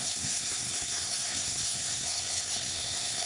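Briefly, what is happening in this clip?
Coil tattoo machine buzzing steadily while tattooing skin.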